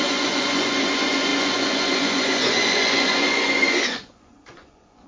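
JP Hobby electric landing-gear retracts on a large model jet running as the gear folds up: a steady motor whine that stops abruptly about four seconds in, when the gear is fully up. The retraction cycle completes properly.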